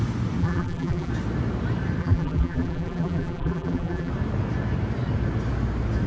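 NJ Transit MultiLevel bilevel passenger coaches rolling past on the rails, a steady low rumble of wheels and cars in motion.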